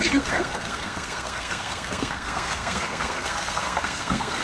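Water trickling and lapping steadily along a sailing catamaran's hulls beneath the bow trampoline, moving slowly under sail.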